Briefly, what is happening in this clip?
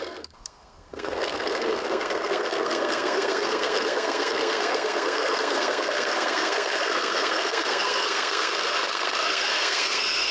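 Electric four-motor gearbox spinning a 3D-printed two-stage water jet through printed spur gears.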